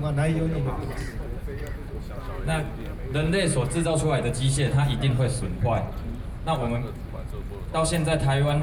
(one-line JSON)
{"title": "National Chiang Kai-shek Memorial Hall, Taipei - anti–nuclear power", "date": "2013-06-14 19:11:00", "description": "Japanese anti–nuclear power activists, 菊地洋一（きくち よういち), Sony PCM D50 + Soundman OKM II", "latitude": "25.04", "longitude": "121.52", "altitude": "8", "timezone": "Asia/Taipei"}